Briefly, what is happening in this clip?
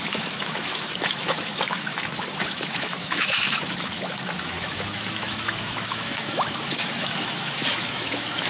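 Steady trickle of running pond water, with a few sharp splashes and slurps as fish rise to take floating food pellets at the surface.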